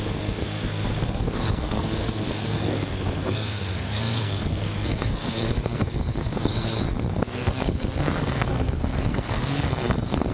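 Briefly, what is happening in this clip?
Model hexacopter's electric motors and propellers running steadily, heard from the camera on board.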